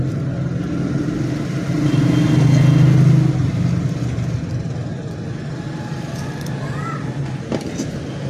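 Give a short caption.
Low rumble of engines from road traffic, swelling and fading, with a few faint clicks of small screws and plastic plug parts being handled.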